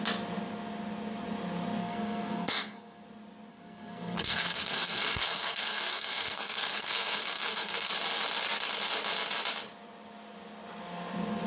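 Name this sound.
MIG welder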